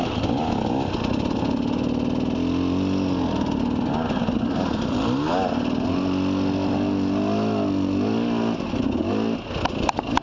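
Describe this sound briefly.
Two-stroke KTM 300 enduro dirt bike engines revving up and down.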